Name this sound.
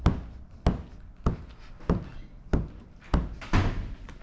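squeegee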